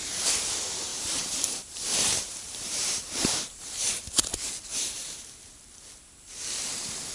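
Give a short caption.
Snow and slush crunching and scraping as a wooden-handled ice scoop clears an ice-fishing hole.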